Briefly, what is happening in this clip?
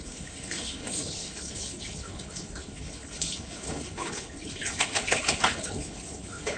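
Handheld shower sprayer at a salon shampoo basin rinsing hair: a steady spray of water running over the head and into the sink, with some louder, uneven splashing.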